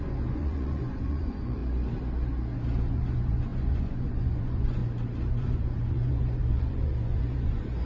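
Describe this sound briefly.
Gondola cable car cabin gliding along its haul rope with a steady low drone.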